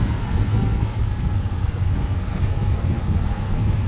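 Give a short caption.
Wind rushing over a camera microphone on a hang glider in flight: heavy, low buffeting.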